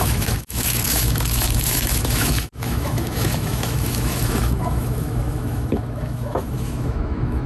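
Plastic bubble wrap crinkling as it is cut with scissors and pulled off a cardboard gift box, loudest in the first three seconds. It is followed by fainter handling with two light clicks.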